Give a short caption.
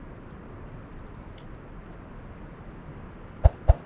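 Outdoor background with chickens clucking and a faint high, rapid trill from a small bird.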